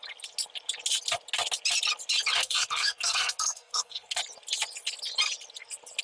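Irregular squeaks and clicks, several a second, from a white PP-R plastic water pipe being handled by hand where it is clipped along the ceiling.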